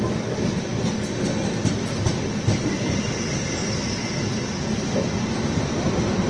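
Indian Railways LHB passenger coaches rolling past along a platform: a steady low rumble of steel wheels on rail, with faint clicks over it.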